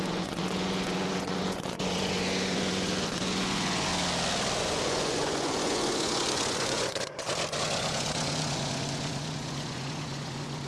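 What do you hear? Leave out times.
Small plane's piston engine and propeller running steadily in flight.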